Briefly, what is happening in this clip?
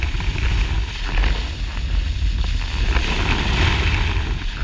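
A board sliding fast down a snow slope, heard from a camera mounted on the board: a continuous loud low rumble of wind and board vibration with the hiss and scrape of the base on snow, broken by a few sharp knocks from bumps.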